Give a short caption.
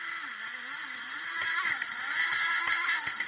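Proboat Formula Fastech RC boat's stock brushless electric motor whining, with water rushing past the hull, its pitch rising and falling several times with the throttle.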